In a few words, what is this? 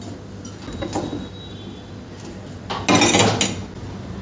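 frying pan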